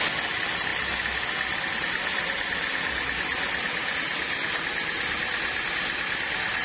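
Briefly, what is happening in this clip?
Band sawmill running, its blade cutting lengthwise through a thick block of dry, hard wood: a steady machine noise.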